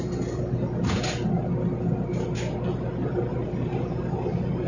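Street traffic noise: a steady hum of cars on a city road, with one brief louder sound about a second in.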